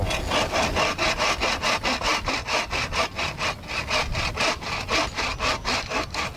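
Bow saw cutting through a wooden pole in quick, even back-and-forth strokes, pausing briefly near the end.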